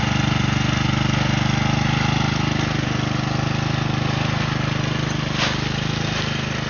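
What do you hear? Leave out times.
Off-road go-kart buggy's engine running as it drives along a dirt trail, the revs dropping and picking up again several times.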